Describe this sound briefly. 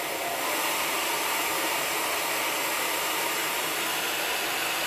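Red hand-held hair dryer running steadily, an even rush of blown air.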